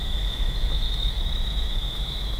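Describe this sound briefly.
Steady chorus of night insects trilling in one high, unbroken band, with a low rumble underneath.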